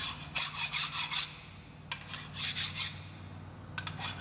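Hand file deburring the corners of a machined cylinder-block casting: three runs of quick rasping strokes, about four or five a second, over a steady low hum.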